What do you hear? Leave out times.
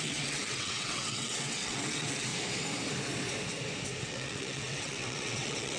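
Freight train of open coal wagons rolling past.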